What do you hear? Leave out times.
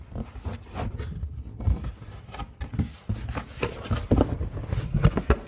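Cardboard packaging being unpacked by hand: box flaps pulled open and cardboard scraping, sliding and rustling in irregular bursts.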